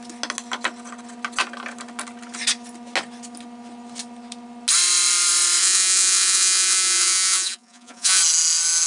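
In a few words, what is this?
jigsaw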